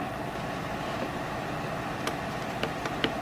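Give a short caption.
A few faint light taps and clicks over steady background noise.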